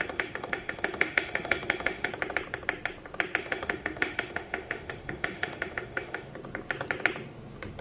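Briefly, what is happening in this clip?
Spacebar of a foam-modded TM680 mechanical keyboard with Gateron Phantom Yellow switches and lubed stock stabilizers, pressed rapidly over and over with a creamy sound.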